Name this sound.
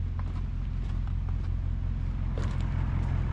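tractor engine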